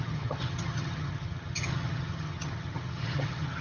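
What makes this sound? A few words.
computer keyboard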